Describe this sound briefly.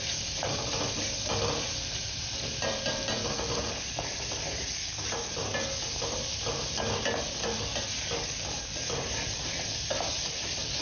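Pork fillet trimmings and carrot scraps sizzling steadily in fat in a stainless steel pot as they brown, stirred with a wooden spoon that scrapes and knocks against the pot now and then.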